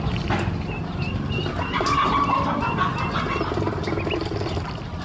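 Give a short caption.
A group of domestic ducklings peeping continually: short high chirps, often in quick repeated runs. Bills and feet click and tap on the stainless steel bowl as they peck at feed and drink.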